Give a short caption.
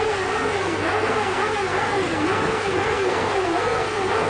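Several motorcycle engines revved over and over, their pitch sweeping up and down again and again in overlapping throttle blips over a steady idle.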